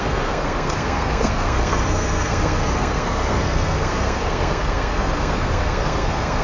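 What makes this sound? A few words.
street traffic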